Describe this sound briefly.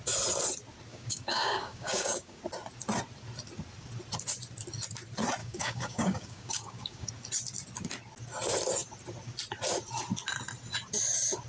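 Close-miked mukbang eating: wet chewing and lip smacking on saucy meat, with quick clicky mouth sounds throughout, sips of broth from a spoon and a spoon clinking on the dishes.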